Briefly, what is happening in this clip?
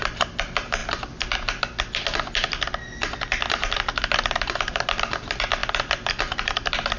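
Typing on an IDOBAO ID80 75% mechanical keyboard fitted with Gateron Yellow KS3 linear switches, PBT Cherry-profile keycaps and EVA foam for sound dampening. The keystrokes come in a rapid run, broken by a few brief pauses.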